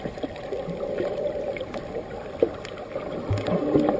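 Muffled underwater ambience picked up by a submerged camera: a steady low wash of water noise with scattered faint clicks.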